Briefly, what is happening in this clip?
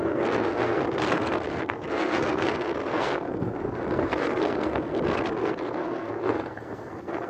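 Wind buffeting the microphone over the steady rush of ocean surf breaking on the beach.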